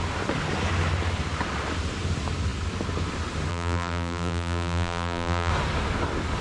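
Wind buffeting an action camera's microphone while skiing, a steady low rumble, over the rising and falling hiss of skis sliding on packed snow.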